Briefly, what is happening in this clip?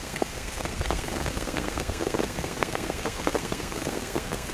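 Steady rain falling on grass, leaves and stone, a continuous hiss dense with small drop ticks.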